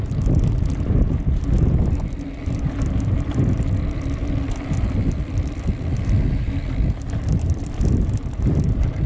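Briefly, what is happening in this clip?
Mountain bike ridden over a bumpy dirt track, its frame and fork rattling and jolting, with wind buffeting the microphone.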